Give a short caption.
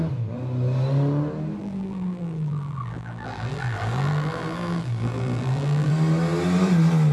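Lada 2107 rally car's engine revving hard, rising through the gears and dropping off again and again through the bends over several passes, with tyres skidding on the asphalt.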